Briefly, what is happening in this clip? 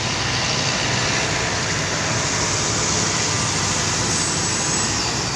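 Steady drone of a ferry's engines and shipboard machinery.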